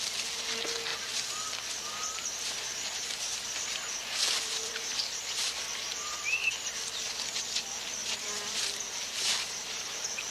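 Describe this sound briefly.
A steady, high-pitched insect chorus, with scattered short chirps and a few sharp clicks.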